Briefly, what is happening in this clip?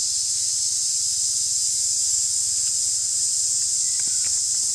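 A steady chorus of insects in the forest, an unbroken high-pitched hiss at an even level throughout.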